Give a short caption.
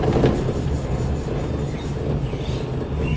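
Cable car gondola riding the haul rope with a steady low hum.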